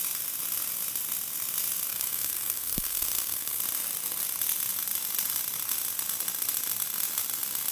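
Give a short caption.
Electric arc welding round a preheated end plate and shaft.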